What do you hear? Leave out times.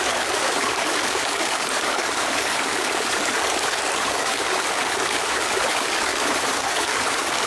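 Stream water spilling over rocks in a small cascade: a steady, even splashing rush, mostly high in pitch with little deep rumble.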